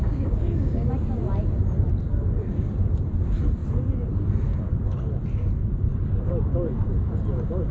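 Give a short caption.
Steady low wind rumble on the microphone, with faint voices talking in the background.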